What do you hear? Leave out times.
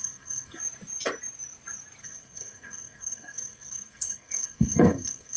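Thin stream of old engine oil falling from a tractor's oil-pan drain hole and pattering faintly into the oil in a plastic drain pan.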